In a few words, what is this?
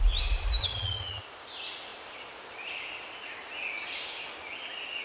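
bird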